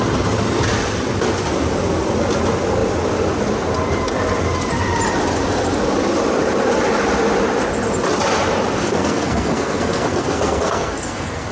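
Drift karts running on a smooth concrete floor in a large, echoing hall: a steady rumble and whir of motors and small wheels rolling, with a few sharp knocks.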